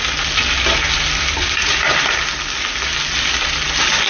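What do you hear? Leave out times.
Pieces of braised beef shank frying in olive oil and butter in a pan: a steady sizzle with occasional sharp pops.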